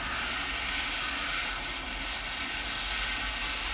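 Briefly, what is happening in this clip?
Steady outdoor background noise: a low rumble under an even hiss, with a few faint brief ticks.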